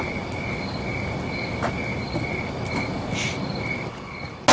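Crickets chirping in a steady, pulsing high trill, then a sudden loud gunshot near the end.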